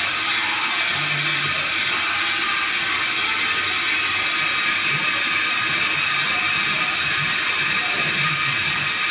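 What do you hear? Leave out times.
Pro-Cut on-car brake lathe running, turning the car's hub and brake disc while its cutting tool skims the disc faces to cure brake judder: a steady mechanical whine with many high tones.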